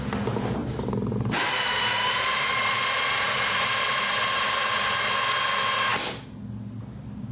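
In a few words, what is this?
filler dispenser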